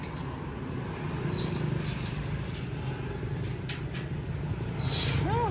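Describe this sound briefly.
Steady low rumble of street traffic, with a few faint scattered clicks.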